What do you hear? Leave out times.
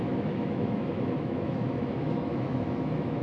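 Combine harvester running steadily during corn harvest, a constant machinery drone with a steady whine through it.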